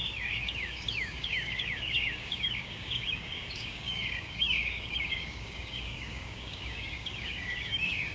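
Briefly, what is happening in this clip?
A dense chorus of wild songbirds, many short chirps and quick down-slurred notes overlapping without a break, over a steady low background rumble.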